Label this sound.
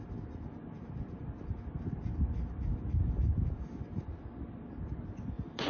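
clay carving tool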